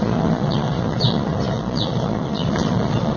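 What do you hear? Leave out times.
A small bird chirping over and over in the background.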